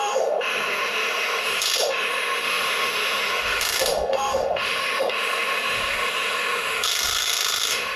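Diecast Masters 1:24 RC Cat 336 excavator working its arm and bucket: the sound kit's simulated engine hums steadily under the whir of the small drive motors. Short clicks come about two and four seconds in, and a loud rattling click lasts about a second near the end, the clicking it makes when a joint is driven to the end of its travel.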